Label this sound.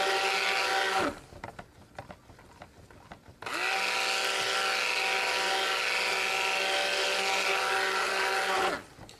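stick blender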